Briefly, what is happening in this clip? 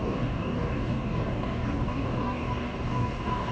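Rumble of a moving train with a steady whine that grows louder.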